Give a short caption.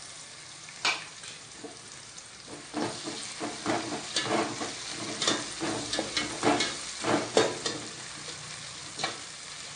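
Sliced onions with ginger-garlic-green chilli paste sizzling in hot oil in a metal pot.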